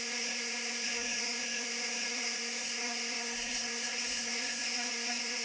Sound effects > Objects / House appliances
blender motor mode 2
A blender spinning at the speed 2. Recorded with Zoom H6 and SGH-6 Shotgun mic capsule.
blender, blending, kitchen, motor